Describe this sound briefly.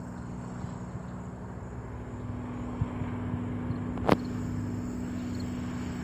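Diamond DA40 single-engine light aircraft landing and rolling out, its piston engine at low power heard as a steady, distant drone. A few sharp clicks cut through it.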